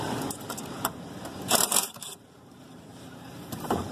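Metal tools and sheet-metal parts being handled inside a rooftop HVAC unit: a few sharp clicks and knocks, with a short crunching scrape a little under two seconds in. A steady background noise drops away around the middle.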